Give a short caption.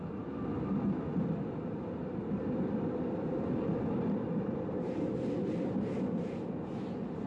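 Düwag N8C-NF articulated tram running along its line, heard from on board: a steady rumble of wheels on rails and running gear.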